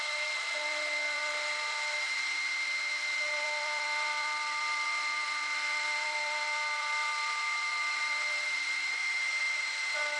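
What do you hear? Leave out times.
CNC router's 1.7 kW, 18,000 rpm spindle milling hard PVC with an 8 mm end mill: a steady high-pitched whine over a hiss of cutting.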